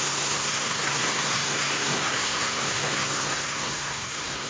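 Steady wind noise on the microphone of a moving motorcycle, with small motor-scooter engines running underneath.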